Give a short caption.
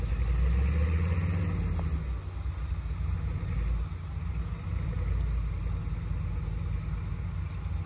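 Square-body Chevy truck engines running steadily under winching load as a stuck truck is pulled out through a snatch block.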